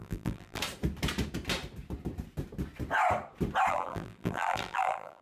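Boston Terrier barking four times in quick succession in the second half, after a run of quick taps and thumps during play.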